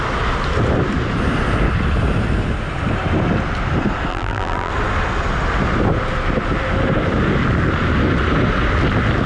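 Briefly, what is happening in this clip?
Wolf Warrior electric scooter's dual hub motors whining, rising in pitch as it pulls away and gathers speed.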